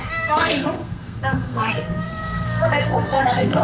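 A cat meowing several times, with one long drawn-out meow about two seconds in.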